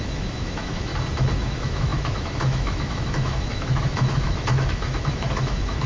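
Computer keyboard being typed on: quick, irregular keystroke clicks in short runs, over a steady background hiss with a faint high whine.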